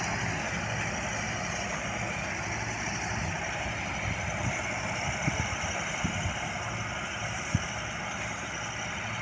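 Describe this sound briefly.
Combine harvester's engine and threshing machinery running steadily as it cuts wheat.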